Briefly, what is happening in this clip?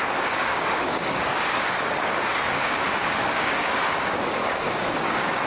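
Steady rush of airflow over the onboard camera of a Skywalker FPV plane in cruising flight, with the steady hum of its electric motor and propeller underneath.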